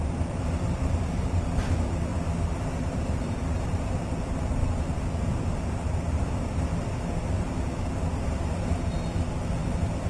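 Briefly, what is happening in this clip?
Steady low rumble of railway station noise as a train approaches from a distance.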